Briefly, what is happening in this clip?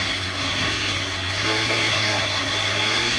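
Polaris Outlaw 525 quad's KTM-built single-cylinder four-stroke engine running under throttle while riding on snow, the revs rising and falling.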